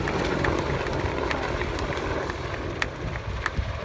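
Boeing AH-64 Apache attack helicopter flying past, the steady drone of its rotor and engines fading slightly as it moves away. A few sharp clicks sound over it.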